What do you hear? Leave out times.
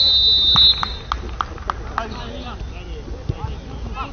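Referee's whistle.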